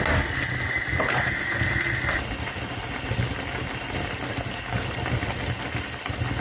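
Tomato sauce simmering in a frying pan, bubbling steadily over low heat. A wooden spoon taps against the pan several quick times at the start and once more about a second in.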